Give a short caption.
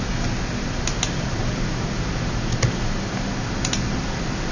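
Typing on a computer keyboard: irregular, quiet keystrokes in short runs, over a low steady hum.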